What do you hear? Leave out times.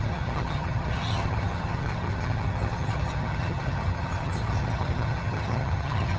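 SDLG wheel loader's diesel engine running at a low, steady speed.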